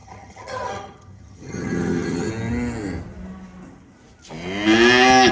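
A young bull, about sixteen months old, mooing twice: a long low call about one and a half seconds in and a louder, shorter one about four and a half seconds in.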